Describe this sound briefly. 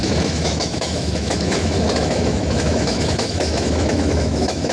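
Metre-gauge passenger train running along the line, its wheels clattering steadily over the rail joints, heard from an open coach window.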